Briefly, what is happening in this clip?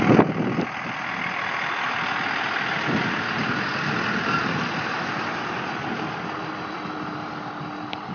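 A school bus driving past close by.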